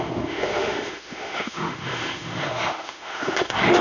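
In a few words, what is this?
tiger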